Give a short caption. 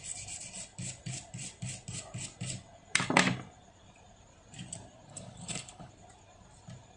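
Tool scraping and clicking against a phone circuit board as a glued eMMC chip is drilled and scraped away. The strokes come in short irregular scrapes.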